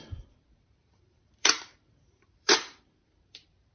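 Nikon D3 shutter firing twice, about a second apart, each a sharp clack. A faint click follows near the end.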